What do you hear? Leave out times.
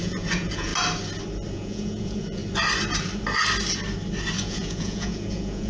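Kitchen utensils knocking and clinking against dishes and a baking tray in scattered single strokes.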